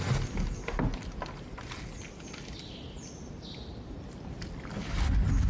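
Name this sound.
footsteps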